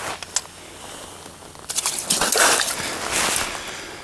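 Close handling noise: jacket fabric rustling with a few light clicks and knocks, busier from about halfway through.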